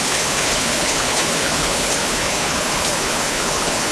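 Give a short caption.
Steady outdoor field ambience, an even hiss with no distinct source.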